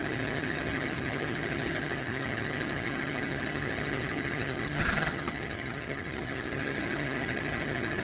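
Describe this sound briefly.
Fiat 640 tractor's diesel engine running steadily, turning the PTO shaft that drives a Ceccato hydraulic log splitter.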